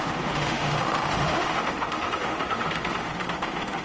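Electric food processor running with its shredding disc, grating blocks of Emmentaler cheese pushed down the feed tube: a steady motor hum with the rasp of the cheese being shredded.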